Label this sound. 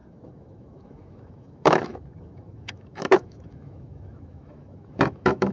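fish landing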